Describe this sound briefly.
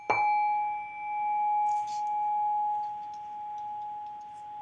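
Tibetan singing bowls: the ringing of one bowl fades away, a few small knocks follow.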